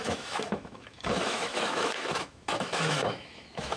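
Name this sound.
takeout box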